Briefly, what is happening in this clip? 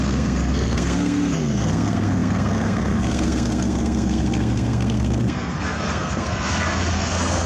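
Loud car engines revving hard and accelerating away, pitch climbing and falling again and again as the cars pull off.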